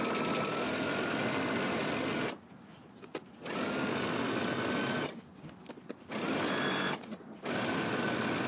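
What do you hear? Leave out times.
Computerized home sewing machine stitching a seam in knit fabric.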